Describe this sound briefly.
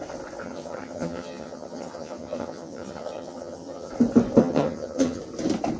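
A pot of mung beans in coconut milk simmering on a gas stove, with a wooden spoon stirring in the steel pot and its lid clattering.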